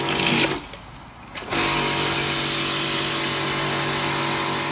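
Kärcher electric pressure washer running, its motor and pump humming steadily with the hiss of water from the surface cleaner on concrete. The motor stops for about a second shortly after the start, as the trigger is let go, then starts again and runs steadily.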